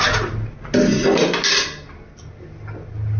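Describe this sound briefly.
An empty disposable paper plate being handled and set down on the table: a short rattle and rustle.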